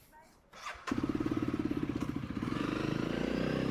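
Honda CRF300 single-cylinder motorcycle engine starting about a second in, then running and revving up a little as the bike pulls away.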